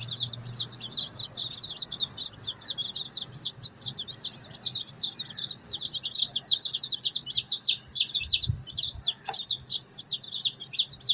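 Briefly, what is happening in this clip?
A group of baby chicks peeping nonstop, a dense stream of rapid, high, falling cheeps.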